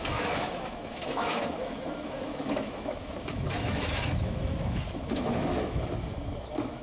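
Standing 1918 Andrew Barclay narrow-gauge steam locomotive, with several short hisses of steam, a low rumble and two sharp metallic clicks.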